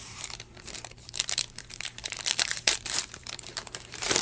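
Foil trading-card pack wrapper being crinkled and opened by hand, an irregular crackling with the loudest crinkle about four seconds in.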